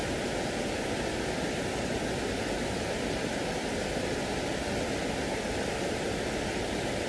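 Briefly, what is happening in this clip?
Continuous, unvarying rushing noise of a sleep-noise track, fuller in the lower middle with a narrow hollow just above it.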